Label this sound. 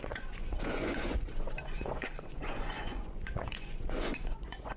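noodle slurping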